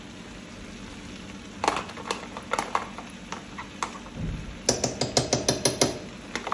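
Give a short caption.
A metal utensil clicking and tapping against a plastic tub and a frying pan as thick paste is scraped and knocked out.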